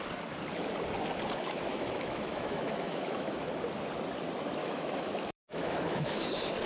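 River current rushing steadily over a riffle, an even wash of water noise that cuts out for an instant near the end.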